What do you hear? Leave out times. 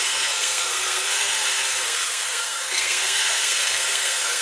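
A 20-year-old KitchenAid stand mixer's motor and gears running, under repair for a speed control fault.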